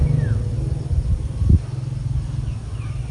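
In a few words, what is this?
motor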